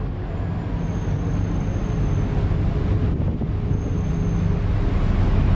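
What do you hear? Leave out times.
Steady road and traffic noise heard from the open top deck of a moving double-decker sightseeing bus.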